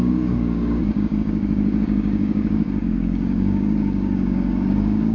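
Motorcycle engine running steadily at low speed, its note shifting slightly about half a second in. Near the end, short loud rushes of noise cut across it.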